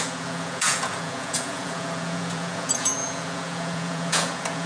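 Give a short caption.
A combination wrench and metal fittings clinking while the air line is disconnected from a Mack truck's front air brake chamber: several sharp, separate metallic clicks and knocks.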